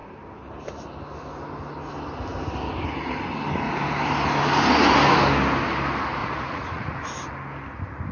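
A car driving past, its tyre and engine noise building, peaking about four and a half seconds in, then fading away.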